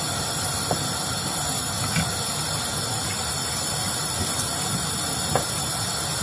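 Wooden spoon stirring spaghetti in a pot of hot water, with a few light knocks of the spoon against the pot over a steady faint hiss.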